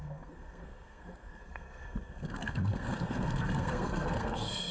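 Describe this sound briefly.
Scuba diver breathing underwater through a regulator: two slow breaths, each a long bubbling exhalation followed at once by a short hiss from the demand valve on the inhale, with small clicks between.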